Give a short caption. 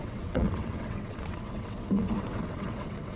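Thick chickpea curry in a pan being stirred with a wooden spatula, the spatula scraping and knocking through it, with a few short soft knocks and pops over a faint hiss.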